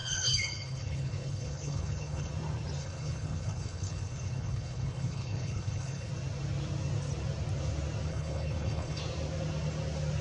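A steady low rumble, with a brief high chirp about half a second in.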